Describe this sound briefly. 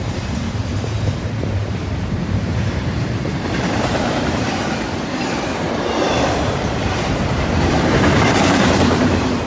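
Double-stack intermodal freight cars rolling past on the rails with a steady rumble of wheels on track.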